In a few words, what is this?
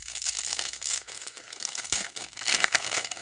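foil wrapper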